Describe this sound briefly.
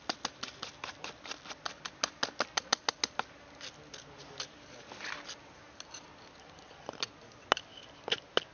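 Salt hisses briefly as it is poured from a leaf into a stone mortar.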